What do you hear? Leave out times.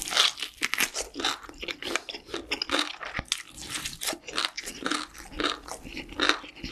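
Close-miked chewing of a full mouthful of food, with a continuous run of crunching and wet mouth sounds.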